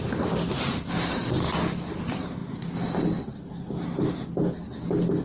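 Whiteboard eraser wiping the board in two scraping strokes, then a marker writing on the whiteboard in a run of short strokes.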